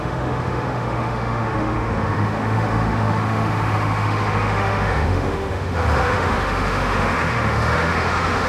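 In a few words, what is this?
vehicle engine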